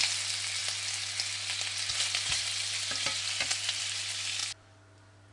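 Bacon rashers sizzling in hot oil in a nonstick frying pan, with a few short knocks as a wooden spatula moves them. The sizzling cuts off suddenly about four and a half seconds in.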